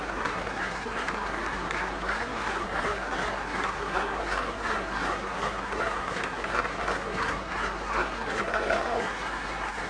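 Sustained applause from a large standing audience filling a big assembly hall: dense, steady clapping of hundreds of hands.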